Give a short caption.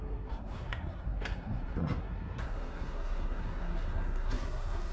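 Semi-truck diesel engine running steadily at low revs.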